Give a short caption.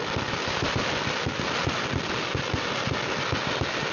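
Professional fireworks going off at close range from the launch site.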